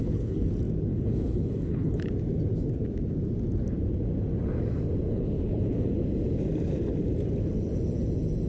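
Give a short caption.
Steady low rumble of wind buffeting the camera microphone.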